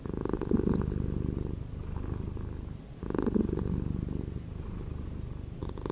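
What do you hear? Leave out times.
A cat purring steadily.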